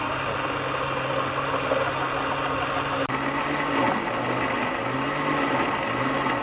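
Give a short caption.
Electric countertop blender running steadily, pureeing green leaves with water into a thick paste.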